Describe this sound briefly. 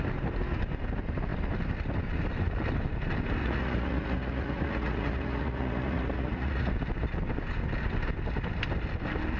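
Arctic Cat Wildcat side-by-side's engine running under load on a rough gravel trail, its pitch rising several times as the throttle is opened, over a steady rumble of wind and the rough ride.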